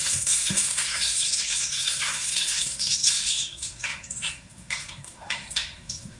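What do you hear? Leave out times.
Wooden spoon scraping and knocking against the bottom of a large aluminium pot, breaking up solid ghee in oil that is heating.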